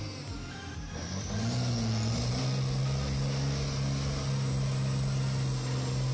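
Race truck's diesel engine revving hard during a burnout: the revs dip about half a second in, climb again, then hold high and steady while the rear tyres spin and smoke.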